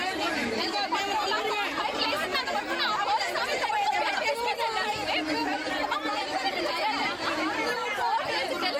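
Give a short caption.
A woman speaking Telugu in a tearful, breaking voice, close to the microphones.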